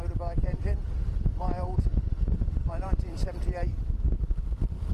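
Steady low motorcycle engine and wind rumble heard through a clip-on microphone inside a closed-visor helmet, with a rider's muffled voice talking over it.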